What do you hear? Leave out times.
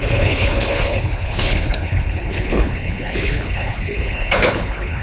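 Epson L3250 ink-tank printer printing and feeding out a page: steady low mechanical running with a few sharp clicks from the paper feed and print carriage.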